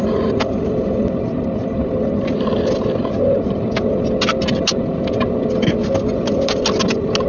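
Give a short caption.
Metal hand tools clicking and tapping on an aluminum sheet and a steel fixture table as a dial caliper and steel rule are handled: about a dozen sharp clicks.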